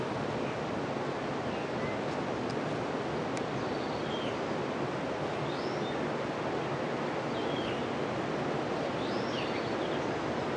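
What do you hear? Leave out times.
Steady, unbroken outdoor rushing noise.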